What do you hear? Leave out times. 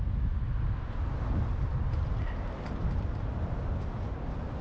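Steady low rumble of wind on the microphone mixed with city street and traffic noise, heard from a moving bicycle.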